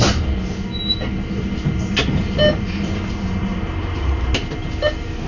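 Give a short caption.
Interior of a Heuliez GX337 E battery-electric bus: the electric drive's whine falls as the bus slows.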